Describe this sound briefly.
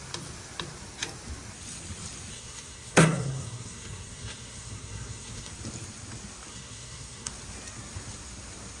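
Food sizzling steadily in a pan.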